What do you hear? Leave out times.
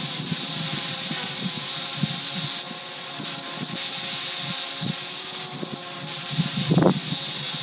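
Wind buffeting the microphone in irregular gusts.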